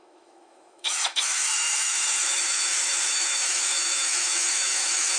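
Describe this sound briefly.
Milwaukee Fuel brushless cordless drill running a step bit into a cast aluminium cover, in four runs.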